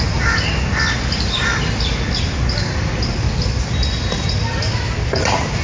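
Badminton racket striking the shuttlecock: two sharp clicks close together about five seconds in. Birds chirp steadily in the trees, with short high calls repeating every half second or so.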